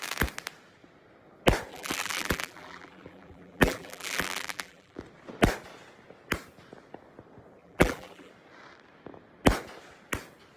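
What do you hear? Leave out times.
Keystone Top 20 500-gram aerial repeater cake firing shot after shot.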